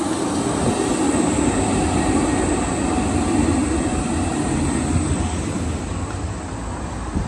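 Škoda 15T low-floor electric tram passing close by, a steady running noise of wheels on rails that swells in the first second and eases off toward the end.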